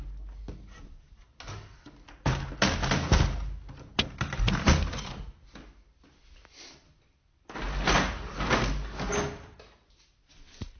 Me opening and closing wooden blinds. Recorded with an iPhone mic.
open, blinds, close